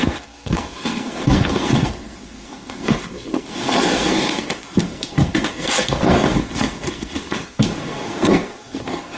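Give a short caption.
Cardboard shipping case of trading-card hobby boxes being opened and unpacked by hand: tearing, rustling and scraping of cardboard, with scattered knocks as the boxes are handled and set down.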